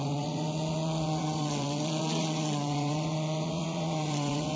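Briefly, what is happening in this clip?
Husqvarna 545RX brushcutter's two-stroke engine running at high revs with the trimmer line cutting grass, its pitch wavering a little as it is swept through the grass.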